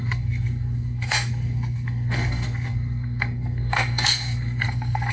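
Metal clicks and clacks of a short-barrelled Draco AK-pattern rifle being handled: one sharp click about a second in, then two louder clacks about three and a half seconds in as a curved magazine is fitted to it. A steady low hum runs underneath.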